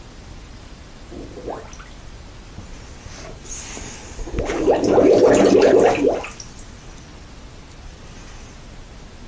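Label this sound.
bathwater bubbling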